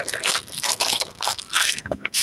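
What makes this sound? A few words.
plastic sheet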